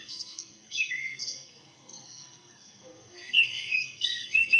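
Small birds chirping and twittering in short quick phrases: a cluster of chirps near the start, then a louder run of chirps from about three and a half seconds in. The birdsong is from a nature-sound recording played on a phone speaker and re-recorded on another phone, so it is thin with no top end.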